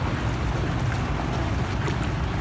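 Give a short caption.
Outdoor swimming pool ambience: a steady low rumble with short, high-pitched calls from children.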